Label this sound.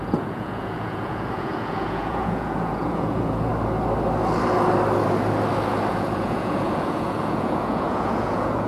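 boat engine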